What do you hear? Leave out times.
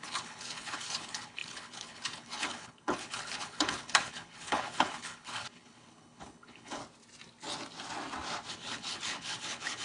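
Green abrasive scouring pad scrubbing a rusty Joseon sickle blade in a shallow steel tray of water.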